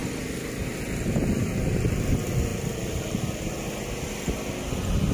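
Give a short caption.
A motor running steadily with a low hum.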